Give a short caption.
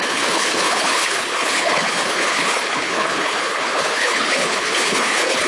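Water rushing and splashing along the hull of a sailing yacht under way: a steady hiss of spray and wash.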